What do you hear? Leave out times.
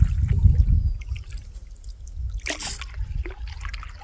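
Canoe paddle strokes, with water trickling and dripping off the paddle.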